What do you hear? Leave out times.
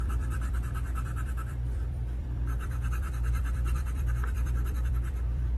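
Coloured pencil scratching on paper with rapid back-and-forth colouring strokes, an old pencil pressed hard to lay down colour.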